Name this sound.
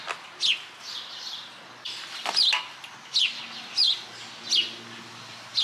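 bird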